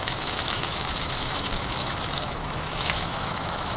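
Pressurised water spraying steadily from the open brass end connector of a Pocket Hose Top Brass expandable garden hose as the hose drains and contracts. The flow is held back by the hose's narrow quarter-inch outlet.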